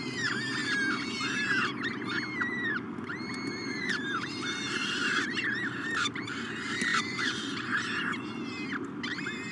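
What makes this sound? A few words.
falcon chick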